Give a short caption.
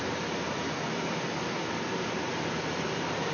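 The diesel power units of a Sarens self-propelled modular transporter run steadily: a loud, even rushing noise with a low hum underneath.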